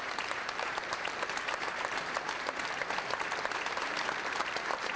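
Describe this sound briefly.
Large concert audience applauding steadily, many hands clapping at once with no break.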